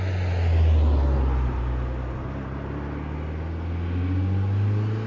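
Rally car engine running hard on a night special stage as the car drives past and away, the engine note loudest about half a second in, easing off, then rising again near the end.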